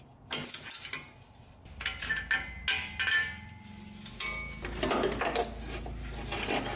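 Steel exhaust header being wiggled and worked down out from under a car: irregular metal clanks, clinks and scrapes as the pipes knock against the chassis and tools, with the busiest clatter in the middle and near the end.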